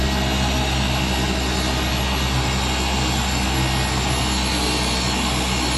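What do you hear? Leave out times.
Electric car polisher running steadily as its pad buffs the paint on a car hood.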